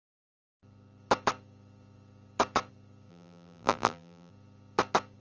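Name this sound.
click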